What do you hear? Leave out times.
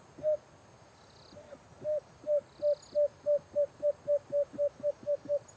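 A hooting bird call made by blowing into cupped hands: a run of about fourteen low, even hoots that come a little faster as they go.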